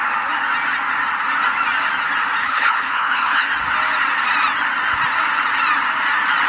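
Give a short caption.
A huge flock of greater white-fronted geese honking all at once as they lift off from their lake roost at dawn: a dense, continuous chorus of overlapping calls.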